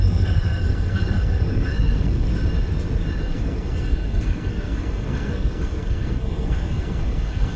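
A train rolling past with a steady low rumble that eases slightly, and faint high thin tones coming and going over it.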